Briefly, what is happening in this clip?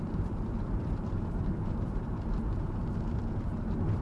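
Honda Fit driving at speed on a wet expressway, heard from inside the cabin: a steady low rumble of tyres on the wet road and the running engine.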